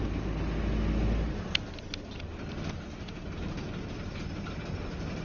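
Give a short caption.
Cabin sound of an Optare Versa single-deck bus on the move: a steady drone of engine and road.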